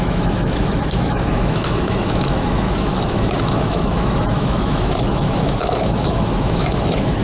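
Steady low background hum with scattered faint clicks and small taps.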